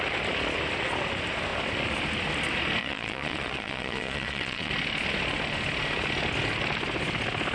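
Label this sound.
helicopter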